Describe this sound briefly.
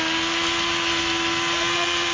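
Honda CBR600F4 inline-four engine held at high revs.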